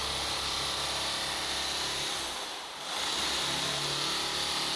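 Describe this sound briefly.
Metabo hammer drill fitted with a wide flat scraper bit, chipping old carpet glue off a concrete floor.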